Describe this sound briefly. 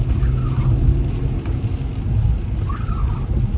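Car cabin noise while driving on a wet road: a steady low rumble from the engine and tyres.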